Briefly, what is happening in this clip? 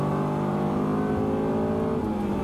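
Honda S2000's 2.2-litre four-cylinder engine pulling hard through the gears, heard from inside the cabin.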